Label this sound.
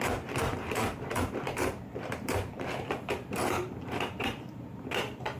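toy playset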